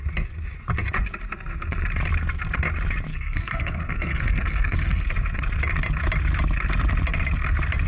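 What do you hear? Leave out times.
Steady rumble and rushing noise of a moving bicycle: wind buffeting the microphone of a camera mounted on the bike, and tyres rolling over a grass and dirt track.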